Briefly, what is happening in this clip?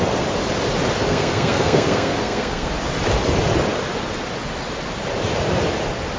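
Ocean surf.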